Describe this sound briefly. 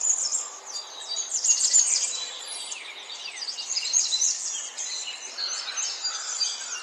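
Several small birds chirping and singing in overlapping short calls and trills.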